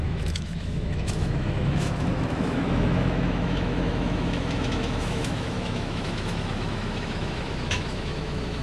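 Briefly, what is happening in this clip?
Diesel engine of a Thaco Forland truck loaded with acacia logs, working hard under load as it climbs a steep dirt track toward the listener.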